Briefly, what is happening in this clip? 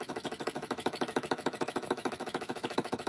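Small brass model steam engine running fast on steam from a boiling flask, a rapid, steady clatter of ticks from its moving cylinder and linkage.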